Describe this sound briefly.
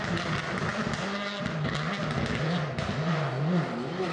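Škoda Fabia rally car's turbocharged four-cylinder engine driven hard on a gravel stage, its revs climbing and dropping through gear changes, with gravel and tyre noise underneath.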